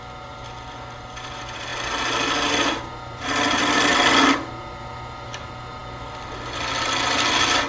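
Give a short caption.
A gouge cutting into a wooden block spinning on a wood lathe, hollowing out a hole.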